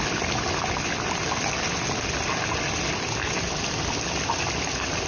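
Pork curry simmering in a pot: a steady bubbling hiss with scattered small pops as bubbles burst at the surface.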